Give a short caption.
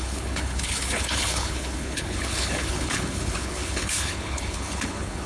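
Steady low hum of workshop machinery with a faint steady tone above it, broken by a few scattered light clicks and taps.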